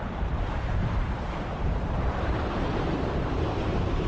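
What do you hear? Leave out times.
Ocean surf breaking and washing over the rocks in a steady rush, with wind buffeting the microphone as a low rumble.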